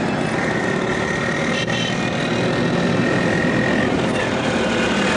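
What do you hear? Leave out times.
Small motorcycle engines of several tricycles (motorcycles with sidecars) running as they pass, their pitch rising and falling, with voices mixed in.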